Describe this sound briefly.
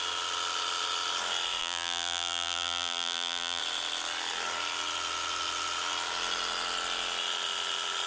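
Clipster electric cow clippers running steadily on a test run after repair, fitted with a new nylon drive gear and a new blade set: a continuous, even buzz.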